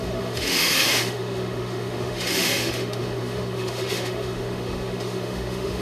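Industrial straight-stitch sewing machine running as a seam is sewn, its motor humming steadily, with two short louder hissing bursts about a half and two seconds in.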